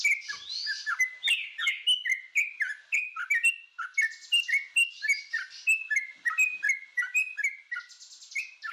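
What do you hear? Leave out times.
Yellow-vented bulbul singing a fast, unbroken run of short chirping notes.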